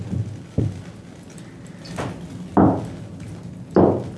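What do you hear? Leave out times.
A series of about seven sharp knocks, irregularly spaced, each ringing briefly, like hard objects being handled and set down on a table, over a faint steady hum.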